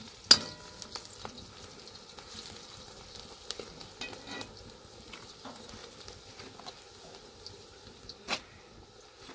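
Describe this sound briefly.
A metal ladle scrapes and knocks against a large iron pot as onions fry.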